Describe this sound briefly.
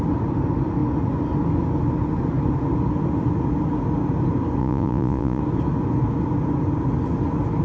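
Steady cabin noise inside a Boeing 737-8 Max in flight: the drone of its CFM LEAP-1B engines and the rush of air past the fuselage, with a steady mid-pitched hum over it.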